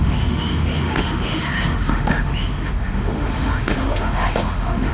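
Tennis ball struck by racquets in a doubles rally: a serve just after the start, then four more sharp pops about a second apart, the one near the middle the loudest. A fast repeated high chirping runs in the background through the first half.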